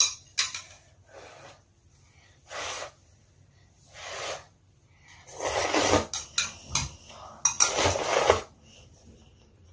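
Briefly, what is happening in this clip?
Eating noodles with metal chopsticks from ceramic bowls: scattered clinks of chopsticks on the bowls, mixed with louder noisy eating sounds.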